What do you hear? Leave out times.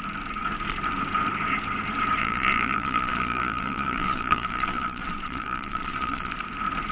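ATV engine running steadily while riding slowly along a dirt trail, picked up by a camera mounted on the machine's front.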